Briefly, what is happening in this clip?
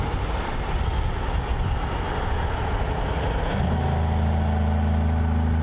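Diesel engine of a long-nose heavy truck pulling trailers as it comes round the bend and passes.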